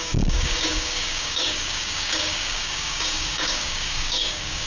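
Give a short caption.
Chopped onion, tomato, capsicum and garlic sizzling in butter on an iron tawa.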